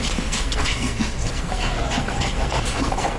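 Two cats play-fighting on a cardboard scratcher: soft, irregular scuffling and scratching of paws and claws on the cardboard.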